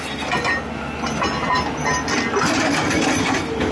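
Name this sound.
hydraulic breaker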